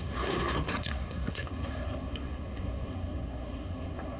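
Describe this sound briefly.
Someone chewing food close to the microphone.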